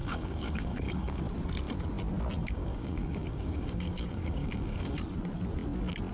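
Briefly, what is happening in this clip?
Close-up eating sounds of grilled catfish being chewed, with many short wet clicks and smacks from the mouth.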